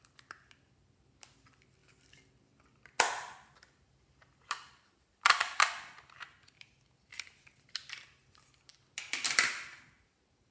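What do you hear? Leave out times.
Small plastic makeup cases being handled and snapped, a run of sharp plastic clicks and cracks.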